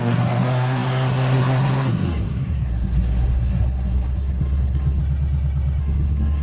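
A lifted pickup truck's engine is held at high revs in the mud, with a loud rush over it. About two seconds in it drops off, and it settles into a steady, pulsing idle.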